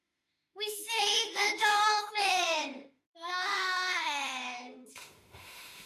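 Young children's voices in two long, high-pitched wordless calls, each falling in pitch at its end. A steady rushing noise follows near the end.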